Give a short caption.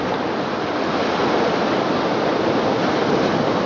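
Recorded ocean surf played through loudspeakers built into a sculpture: a continuous wash of waves that swells and eases gently.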